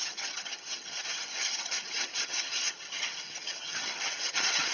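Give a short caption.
Paper towel rustling and crinkling as it is rubbed over a small RC shock absorber, wiping shock oil and alcohol off its body in quick, uneven strokes.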